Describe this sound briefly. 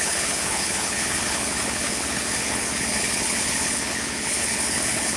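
Large vertical band sawmill running steadily as a timber slab is fed through the blade: a dense, unbroken machine drone, with a high hiss from the cut that drops out and returns several times.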